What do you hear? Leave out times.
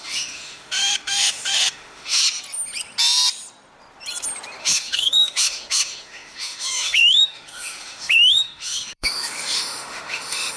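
A flock of rainbow lorikeets calling: many shrill chirps and screeches in quick overlapping runs.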